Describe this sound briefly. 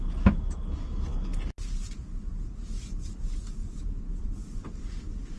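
Kitchen things being handled at a small counter: scattered light knocks and clinks of a frying pan and dishes over a low steady hum.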